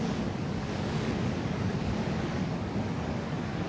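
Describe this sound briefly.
Ocean surf breaking and washing over a boulder rock wall, a steady rush of white water, with wind buffeting the microphone.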